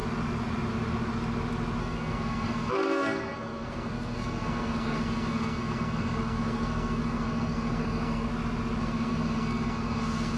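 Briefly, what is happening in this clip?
Queensland Rail diesel tilt train's engine running with a steady drone while the train stands or crawls.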